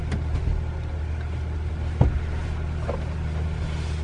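A steady low mechanical hum, like an engine or motor running, with one sharp knock about two seconds in and a few faint clicks.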